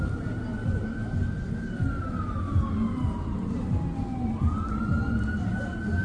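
Emergency vehicle siren wailing: a single tone that climbs slowly, slides down over a few seconds and climbs again, over a steady low rumble of city street noise.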